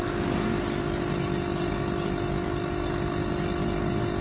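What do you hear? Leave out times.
Aquarium air pump humming steadily, with air bubbling into a goldfish bowl.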